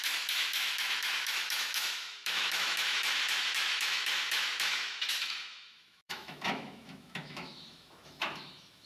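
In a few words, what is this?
hammer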